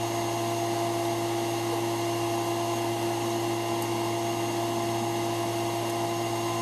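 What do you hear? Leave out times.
Steady machine hum with several fixed pitches over a faint hiss, unchanging throughout.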